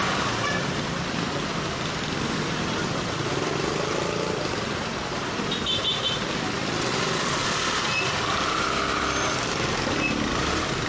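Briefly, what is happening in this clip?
Motorcycle riding through busy street traffic: its own engine running at a steady level among the engines of passing motorcycles, motorcycle tricycles and jeepneys.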